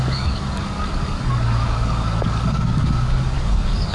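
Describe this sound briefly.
Chickens clucking and calling, over a steady low hum that stops and starts.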